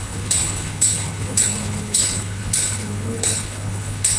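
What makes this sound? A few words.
knocking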